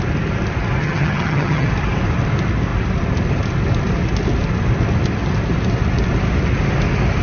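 Steady cabin noise of a 2019 Toyota Corolla GLi 1.3 driving at speed on a wet motorway: tyre and road noise with a low rumble, and a few faint ticks of rain on the windscreen.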